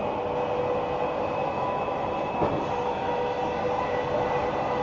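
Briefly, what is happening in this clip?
Inside the driver's cab of an NS Sprinter Lighttrain (SLT) electric multiple unit on the move: the electric drive's whine climbs slowly in pitch as the train gathers speed, over steady rolling noise from the wheels and rails. A few sharp clicks come from the wheels on the track.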